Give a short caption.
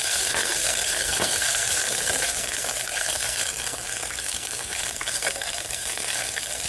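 Urad dal, minced ginger and green chilies sizzling with black mustard seeds in hot ghee, stirred with a wooden spoon in an enamel pot.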